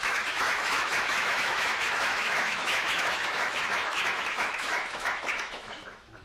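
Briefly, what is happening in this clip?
Audience applauding.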